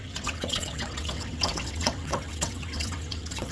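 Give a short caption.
Thin stream of water from a kitchen faucet running into a bowl in a stainless steel sink, with irregular dripping and splashing as a cat drinks from the stream. A low steady hum sits underneath.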